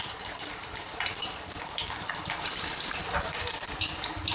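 Finely chopped garlic sizzling in hot cooking oil: a steady hiss dotted with small crackles and pops.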